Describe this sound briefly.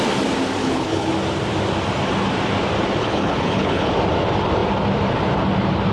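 Twin-engine jet airliner passing low overhead on landing approach.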